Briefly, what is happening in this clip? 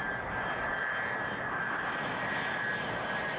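Ilyushin IL-62 airliner's four rear-mounted jet engines on landing: a loud jet whine whose high tones slowly fall in pitch as the plane passes low and touches down.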